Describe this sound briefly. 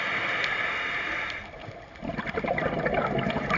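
Underwater gurgling and rushing of scuba divers' exhaled regulator bubbles, heard through a camera housing. It comes in long loud spells that stop and start abruptly.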